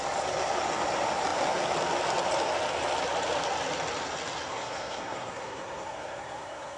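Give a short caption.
Small 16 mm scale live-steam locomotives and their trains running on 32 mm gauge garden-railway track, with wheel noise and steam hiss. It swells loudest as a train passes close.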